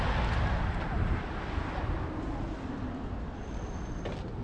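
City street traffic: a vehicle passes close, loudest at first and fading after about a second and a half, over a steady traffic rumble. A brief faint high tone and a click come near the middle.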